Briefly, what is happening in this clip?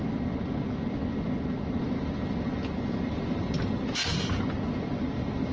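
Scania G460 truck's 13-litre straight-six diesel idling steadily, heard from inside the cab.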